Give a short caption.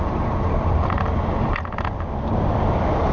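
Bicycle riding over city street and concrete sidewalk, heard from a camera mounted on the bike: a steady rush of wind and tyre noise with frequent small clicks and rattles from the bike over bumps and slab joints. Street traffic runs underneath.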